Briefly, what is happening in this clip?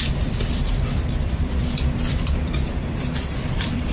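Close-up eating sounds: a chicken burger being bitten and chewed, with its paper wrapper crinkling, heard as scattered sharp clicks and crackles.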